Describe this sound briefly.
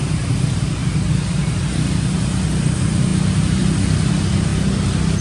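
Steady, low rumbling background noise with a hiss above it.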